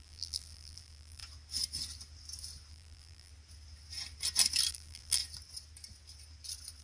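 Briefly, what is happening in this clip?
Irregular rustling and cracking of dry pine branches and twigs being handled and pushed through, with a few sharper snaps, over a steady low hum.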